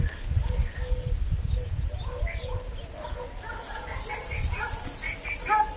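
Small songbirds chirping in short, scattered phrases, over an uneven low rumble on the microphone.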